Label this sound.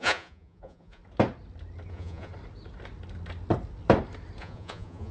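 hand tools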